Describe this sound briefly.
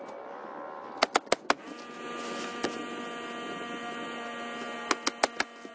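Ridgid 15-degree coil roofing nailer firing nails through asphalt shingles: sharp pneumatic shots in quick runs of several at a time, with pauses between runs.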